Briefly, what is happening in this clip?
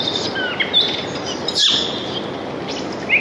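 Birds calling and singing.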